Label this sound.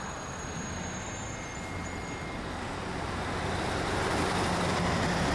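truck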